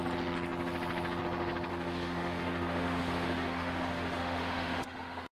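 Helicopter hovering, its rotor chopping rapidly and evenly over a steady engine hum; the sound cuts off suddenly about five seconds in.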